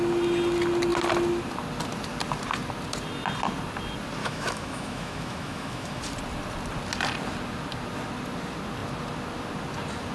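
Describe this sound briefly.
A cordless power driver runs briefly to back out T30 Torx screws from a car radiator fan shroud.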